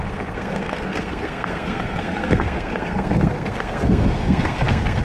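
Mountain bike running down a steep dirt and gravel track: tyres rumbling over the rough ground and the bike rattling over bumps, with heavier knocks about three and a half seconds in. Wind buffets the microphone throughout.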